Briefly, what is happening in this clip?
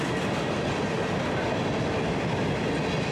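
Norfolk Southern covered hopper cars of a freight train rolling steadily past at close range, a loud even rumble with the clickety-clack of wheels over rail joints and thin, faintly drifting squealing tones from the wheels.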